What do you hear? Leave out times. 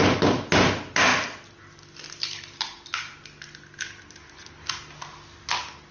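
Raw eggs being cracked into a plastic bowl.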